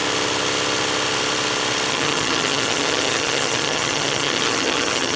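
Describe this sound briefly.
Electric sewing machine stitching zigzag satin-stitch embroidery, with hooped fabric guided by hand.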